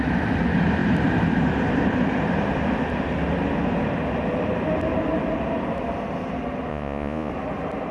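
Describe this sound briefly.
A limited express electric train pulls out and accelerates past, with wheel-and-rail rumble and a rising electric whine.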